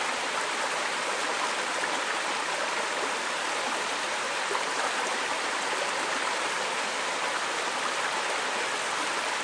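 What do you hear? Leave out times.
Small woodland stream running over rocks in little cascades: a steady rushing of water.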